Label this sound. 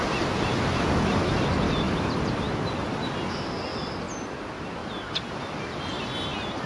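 ocean waves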